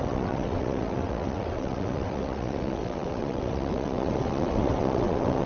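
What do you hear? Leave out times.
Steady rushing of sea surf and wind on the open coast, swelling and easing gently a few times.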